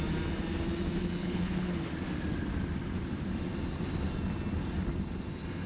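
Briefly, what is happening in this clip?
Racing kart's engine heard from an onboard camera, revving hard and continuously at race pace, its pitch climbing on the straights and dropping back into the corners several times, over a heavy low rumble.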